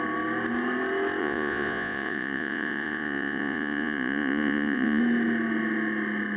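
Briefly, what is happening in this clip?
Motorcycle engine heard from on board at road speed, its pitch rising and falling with throttle and gear changes, over steady wind rush.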